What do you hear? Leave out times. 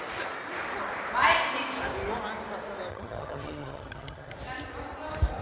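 A group of people applauding, with voices among them.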